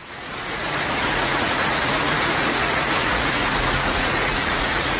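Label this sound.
rain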